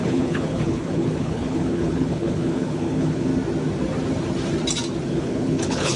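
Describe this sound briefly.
A steady machine hum with several low steady tones.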